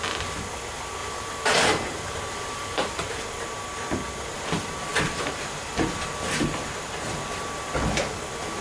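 Kitchen handling sounds: a stainless steel saucepan set down on an electric stovetop with a short clatter about one and a half seconds in, followed by scattered light knocks and clicks.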